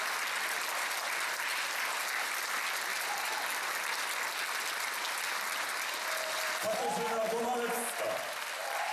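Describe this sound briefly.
Large theatre audience applauding steadily.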